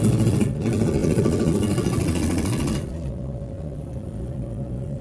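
Loud, rapid mechanical rattle for about three seconds, broken briefly near the start, then dropping to a lower steady hum.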